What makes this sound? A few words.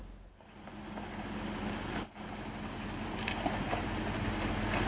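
SUV engine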